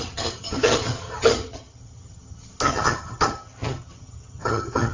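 Metal pots, pans and lids clattering and clanking as they are rummaged through to find a pot lid. The sharp knocks come in three bunches.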